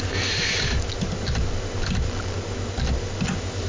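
Scattered faint clicks and taps from a computer keyboard and mouse being worked, with low thuds from the desk.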